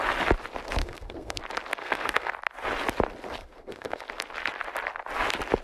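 Bubble wrap crinkled and squeezed in the hand right at the microphone: continuous crackling with many small, sharp clicks, easing off a little around the middle.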